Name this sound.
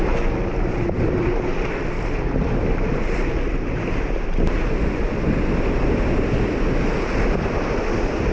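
wind noise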